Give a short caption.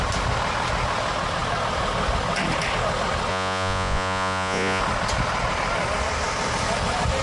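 Steady low outdoor rumble, with a few sharp knocks or taps scattered through it.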